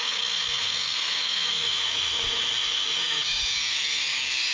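Angle grinder with a cut-off wheel cutting through a steel bar: a loud, steady, high-pitched grind that starts abruptly.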